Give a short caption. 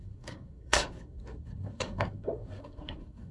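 A small folded paper packet being unfolded by hand: short crinkles and crackles of paper.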